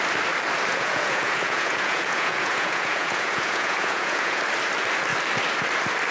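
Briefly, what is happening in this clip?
Sustained applause from a large seated audience of legislators, steady and even.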